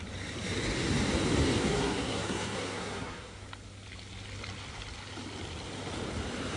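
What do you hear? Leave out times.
Small sea waves breaking and washing up a pebble shore.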